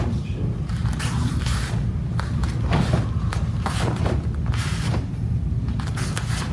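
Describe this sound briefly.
Taekwondo uniform fabric snapping and rustling with the strikes and kicks of a form, with bare feet stepping and sliding on foam mats, in short scattered sounds over a steady low room hum.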